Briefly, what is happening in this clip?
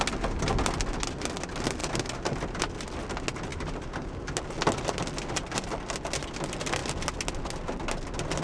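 Heavy rain hitting the roof and windshield of a moving car, heard from inside the cabin as a dense, steady patter over a low, steady rumble of tyres on the wet road.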